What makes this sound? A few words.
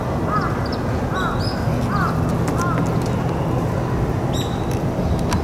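bird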